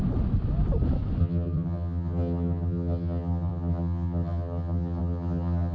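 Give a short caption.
Rushing airflow on a wing-mounted camera's microphone during hang glider flight: a steady, loud low wind rumble, with a faint steady high whistle above it.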